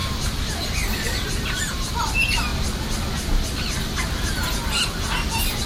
Parrot shop, In the shop selling parrots, Cicadas, Traffic sound